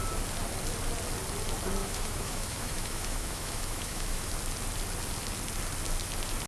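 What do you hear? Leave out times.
Heavy rain pouring steadily onto a street and the people in it, a dense even hiss.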